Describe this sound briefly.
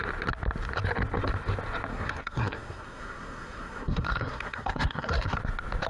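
Ride noise picked up by an action camera worn on a moving cyclist: two bouts of crackling, buffeting rumble.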